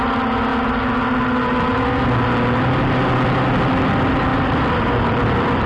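Quadcopter drone's motors and propellers whining steadily, heard close up through the drone's own microphone, with several held tones over a loud rush of air. The pitch shifts slightly about one and a half seconds in as the drone adjusts.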